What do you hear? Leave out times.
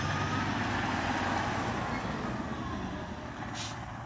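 Fire truck driving past.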